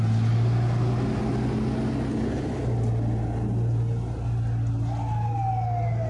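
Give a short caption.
Police siren.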